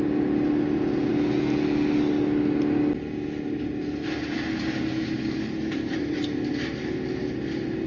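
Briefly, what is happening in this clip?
Bandit 15XP drum wood chipper running with a steady, loud hum.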